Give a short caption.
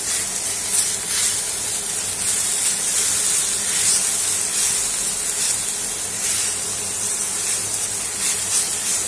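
Grated coconut dry-frying in a pan, stirred with a silicone spatula: a steady hiss.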